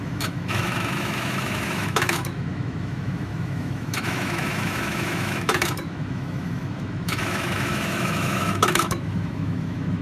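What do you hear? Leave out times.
GDB-430D computerised bar-tacking sewing machine running repeated tack cycles.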